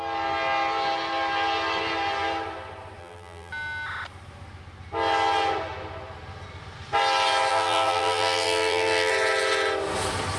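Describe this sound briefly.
Freight diesel locomotive's air horn sounding a series of blasts for the grade crossing.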